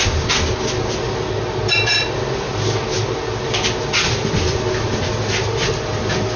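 Tableware being handled: scattered light clicks and clinks, with two quick ringing clinks about two seconds in, over a faint steady hum.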